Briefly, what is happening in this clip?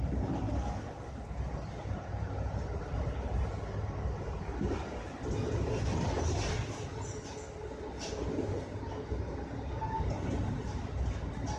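Train horn with several notes at once, sounded in the grade-crossing pattern of long, long, short, long, as a train approaches a road crossing. It is heard from inside a passenger coach over the steady rumble and clatter of the car riding the rails.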